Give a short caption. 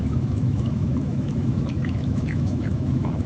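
Corgi puppy licking and chewing a strawberry, with small scattered wet mouth clicks and smacks over a steady low background hum.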